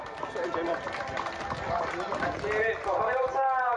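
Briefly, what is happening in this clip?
Voices of people talking around the pitchside, no clear words.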